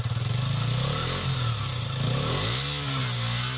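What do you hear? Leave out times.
KTM Duke 125's single-cylinder, liquid-cooled 125 cc engine heard at its stock underbelly exhaust.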